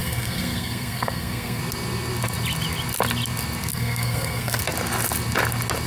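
Crushed gravel crunching and small stones clicking under a toddler's hands and feet on a gravel pile: a few scattered clicks at first, coming more often in the second half, over a steady low hum.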